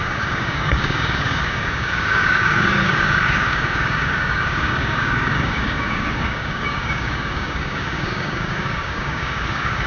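Motorcycle riding in slow traffic, heard from the bike itself: steady engine and road noise that swells briefly about two and a half seconds in. A single short knock sounds just over half a second in.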